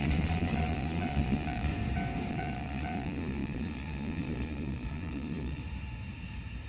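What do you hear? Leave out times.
Freight train passing: a JR Freight EF210 electric locomotive hauling container wagons, its wheels rumbling on the rails.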